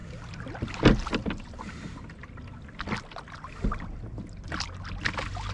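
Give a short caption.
Oars being rowed in the oarlocks of a small rowing dinghy: repeated knocks and clunks with water sounds at each stroke.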